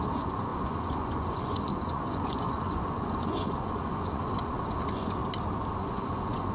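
Red foxes eating from plates of meat close to the microphone: faint irregular clicks and ticks of chewing and picking at food over a steady low hiss, with one slightly louder knock a little past halfway.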